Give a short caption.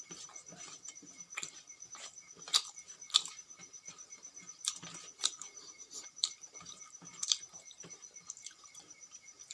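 Close-miked eating sounds: fingers mixing rice and tomato chutney on a steel plate, and mouth chewing, with scattered sharp clicks and wet smacks.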